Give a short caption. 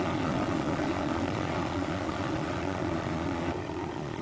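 Light helicopter hovering close by.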